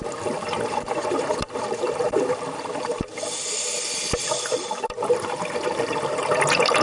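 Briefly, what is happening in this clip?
Underwater recording of a diver breathing through an air-hose regulator.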